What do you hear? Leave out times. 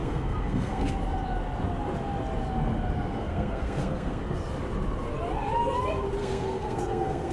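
JR E231-0 series commuter train heard from inside the car while slowing: the inverter and traction-motor whine falls steadily in pitch, with scattered clicks from the running gear.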